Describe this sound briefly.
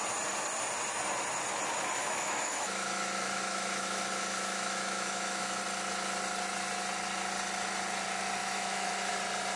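Steady flightline machinery noise around a B-52 bomber, edited into several segments.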